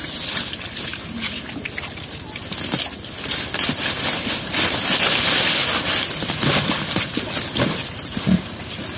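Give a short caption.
Small pigs feeding on fresh banana leaves.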